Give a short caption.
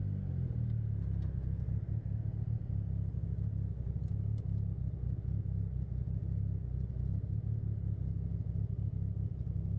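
Turbocharged 2.0-litre four-cylinder of a tuned Mitsubishi Lancer Evo IV heard from inside the cabin: a steady low drone at light throttle, a couple of short blips.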